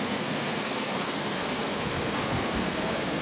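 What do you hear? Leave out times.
Steady rush of water from a creek and waterfall.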